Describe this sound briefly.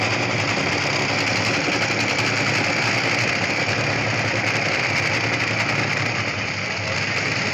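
Drag racing cars' engines running loud and steady at the starting line.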